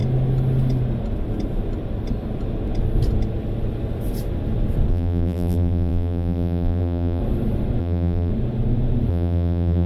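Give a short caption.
Steady drone of a car driving at speed, heard from inside the cabin: low tyre rumble and engine noise.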